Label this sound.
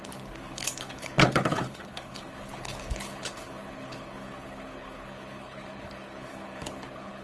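booster pack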